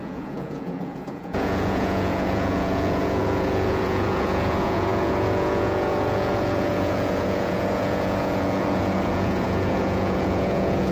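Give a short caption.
A copper cable granulator and separator running steadily: a loud, constant mechanical hum with several steady tones over a rushing noise.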